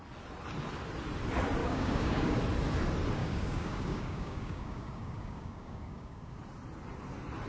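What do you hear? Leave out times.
Small sea waves breaking and washing up a pebble beach, in slow surges.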